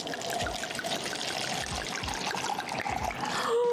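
Red wine poured from a glass bottle into a cup, a steady trickling pour. A woman's voice comes in near the end.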